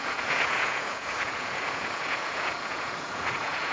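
Steady rush of wind and road noise from a Honda CBF125 motorcycle under way, with wind buffeting the microphone.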